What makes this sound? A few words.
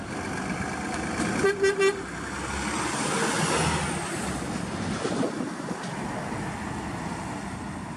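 truck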